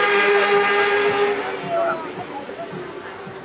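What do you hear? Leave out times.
600cc supersport racing motorcycles running at high revs, several engines together, their pitch rising as they accelerate and dipping at each gear change.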